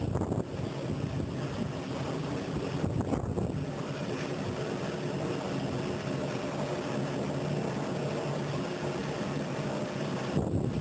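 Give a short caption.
A machine running steadily: a constant motor drone holding several steady tones.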